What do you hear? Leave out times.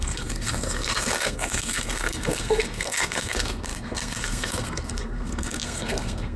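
A baseball card pack's wrapper being torn open and crinkled by hand: irregular crackles and rustles with a few sharper snaps.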